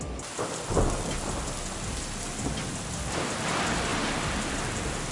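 Storm gale noise: a dense rushing hiss with low rumbling gusts, loudest about half a second in.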